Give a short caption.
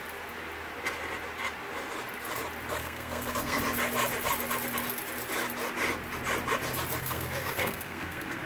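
Plastic squeeze bottle of liquid glue being squeezed in short airy puffs, its nozzle rubbing along the edge of a cardstock box.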